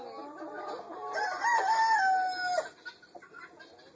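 A rooster crows once, starting about one and a half seconds in and lasting about a second and a half, over hens clucking.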